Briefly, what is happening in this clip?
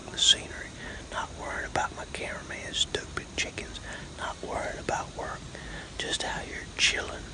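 A man talking in a whisper.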